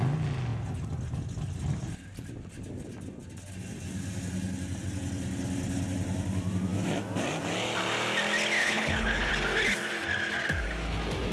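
Classic muscle car engine revving hard as the car pulls away, rising in pitch about two-thirds through, then a long screech of spinning rear tyres in a burnout.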